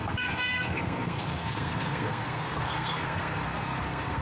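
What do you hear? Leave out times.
Riding a motorbike on a town road, heard from a phone on the bike: a steady rumble of engine and wind on the microphone, with passing traffic.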